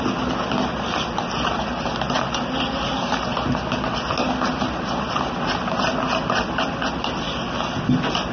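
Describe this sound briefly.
A hand utensil stirring thick chocolate cake batter in a mixing bowl, clicking and scraping against the bowl's sides in quick, irregular taps.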